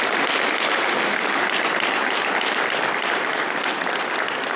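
Audience applauding, a dense patter of many hands clapping that slowly dies down near the end.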